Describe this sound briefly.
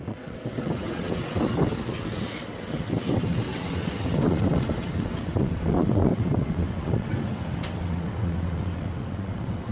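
AMT bi-level commuter coaches rolling slowly past as the train pulls into the station: steady wheel-on-rail rumble with irregular knocks, and a thin high squeal from the wheels or brakes through most of it.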